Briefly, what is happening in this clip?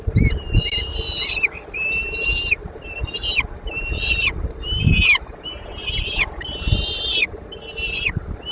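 Peregrine falcon chicks begging at feeding time with bursts of shrill, high-pitched calls, many in quick series. Dull knocks and scrapes come from the birds moving in the wooden nest box.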